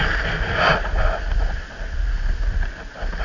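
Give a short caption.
Skis hissing and scraping over packed snow on a downhill run, mixed with wind rushing past the microphone.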